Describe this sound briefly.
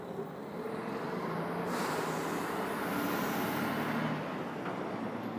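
Road traffic passing close by.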